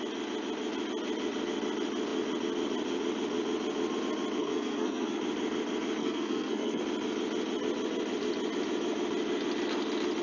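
Recorded diesel locomotive engine sound played through a model railroad layout's sound-system speaker, running steadily, then cutting off suddenly near the end.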